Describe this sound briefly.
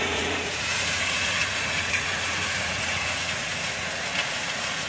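Antonio Carraro SRH 9800 tractor running under load while its PTO-driven mera forestry mulcher shreds brush and saplings.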